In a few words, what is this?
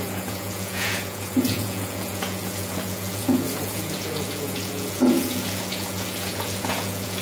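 machine hum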